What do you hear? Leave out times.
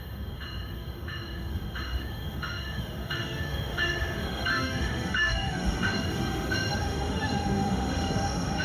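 NJ Transit Bombardier ALP-45DP locomotive No. 4510 and its push-pull coaches passing close.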